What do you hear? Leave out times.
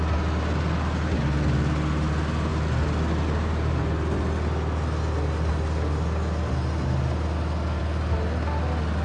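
Mahindra compact diesel tractor's engine running steadily as the tractor drives and manoeuvres.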